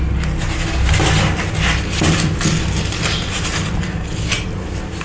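Mother cat licking and grooming her newborn kittens: faint, repeated wet licking and fur-rustling sounds, with two louder rustles about one and two seconds in.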